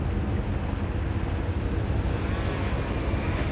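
Steady low drone of boat engines with a constant hum, mixed with wind rumbling on the microphone.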